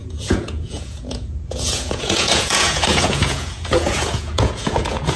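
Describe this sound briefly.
A DVD box set's cardboard slipcase and disc packs being slid out and handled: scraping, sliding and rustling of card and plastic.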